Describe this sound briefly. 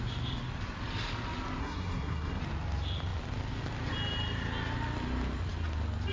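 Busy street ambience: a steady traffic rumble, passers-by talking, and short vehicle horn beeps several times.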